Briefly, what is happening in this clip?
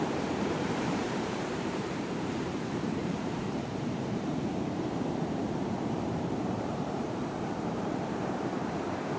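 Ocean surf breaking and washing up a sandy beach.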